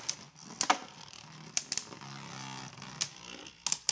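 Spriggan Requiem and Genesis Valtryek Beyblade Burst tops spinning in a plastic stadium and striking each other, with several sharp clacks spaced about a second apart and a quick cluster of hits near the end.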